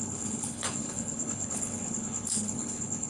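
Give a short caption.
Close-miked eating sounds: a few sharp crunches and clicks as fried chicken lollipops are bitten and chewed.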